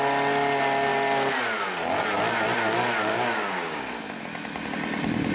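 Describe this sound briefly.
Oshima petrol earth auger's small two-stroke engine running with the auger spinning free in the air, not drilling.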